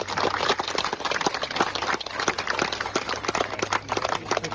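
Crowd of people applauding, the clapping dying away near the end.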